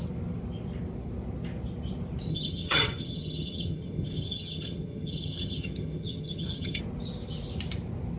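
Metal kitchen tongs handling chicken breasts on puff pastry, with one sharp clack about two and a half seconds in, over a steady low hum. Faint high-pitched chirps come and go.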